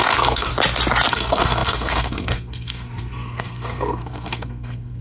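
Foil wrapper of a Pokémon TCG booster pack crinkling and tearing as it is opened by hand, stopping about two and a half seconds in.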